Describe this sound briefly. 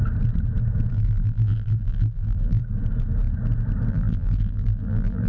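Steady rushing rumble of wind and motion on the microphone while moving fast along a dirt trail behind a running harnessed dog.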